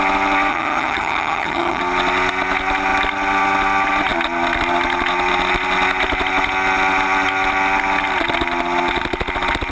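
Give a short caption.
Kawasaki Ninja 250's parallel-twin engine running hard at high revs on track, its pitch rising and falling slowly through the corners.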